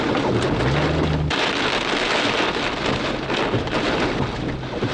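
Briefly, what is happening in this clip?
Heavy rain pelting a car's windshield and roof over the hum of its engine.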